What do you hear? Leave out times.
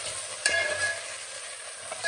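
Metal ladle stirring and scraping around a metal pot as garlic, whole spices and crushed dried red chillies fry in oil, with ringing clinks of metal on metal and frying sizzle.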